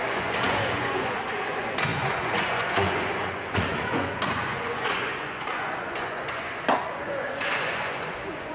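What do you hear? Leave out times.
Ice hockey game sound: spectators' voices and shouts over repeated sharp clacks and thuds of sticks, puck and boards.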